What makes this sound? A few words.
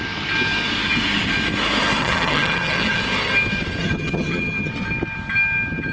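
crossing bell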